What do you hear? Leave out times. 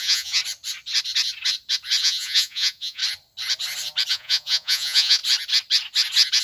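A dense chorus of frogs calling with rapid, clicking pulses that keeps going throughout.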